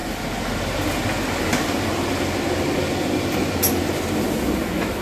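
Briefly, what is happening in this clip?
Steady rumble inside a passenger train carriage's vestibule.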